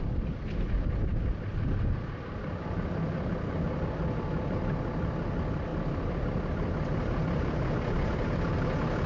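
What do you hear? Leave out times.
Pickup truck with a front snowplow driving through snow.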